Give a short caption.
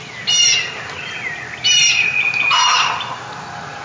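Backyard hens and wild birds, crows among them, calling in alarm at a bobcat near the chicken run.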